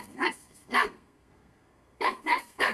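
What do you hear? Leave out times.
Eight-week-old Siberian husky puppy barking in play.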